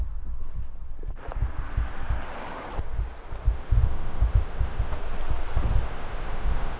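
Footsteps and rustling through grass and over rocks while a canoe is carried overturned on the shoulders, with irregular low buffeting of wind on the microphone.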